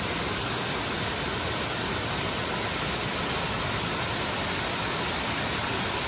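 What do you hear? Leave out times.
Steady, loud hiss of even noise with no speech; its tone shifts slightly a few times.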